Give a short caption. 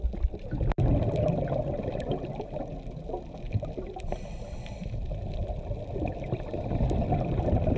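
A scuba diver breathing through a regulator underwater.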